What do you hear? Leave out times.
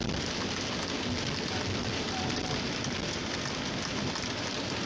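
Heavy rain pelting a car's roof and windshield, heard from inside the cabin: a steady loud hiss thick with sharp drop impacts.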